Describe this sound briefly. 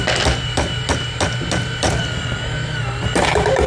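Motorised football coin bank toy running.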